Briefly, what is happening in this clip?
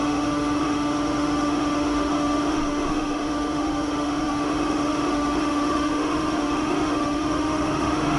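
An engine or motor running steadily at one speed, an unchanging hum that holds throughout.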